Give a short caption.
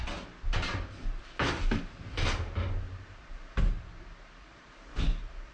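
Thin sheet-metal back panel of an electric range being handled and set aside against a cabinet.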